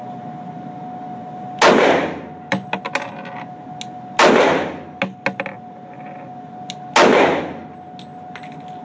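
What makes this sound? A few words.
pistol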